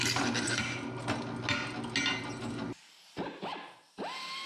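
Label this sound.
drill press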